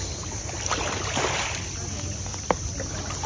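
Steady wash of river water on a stony shore, with a few faint clicks near the end.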